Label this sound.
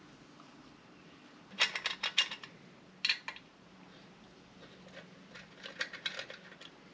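tools and bolts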